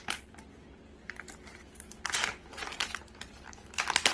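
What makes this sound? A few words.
plastic wrapper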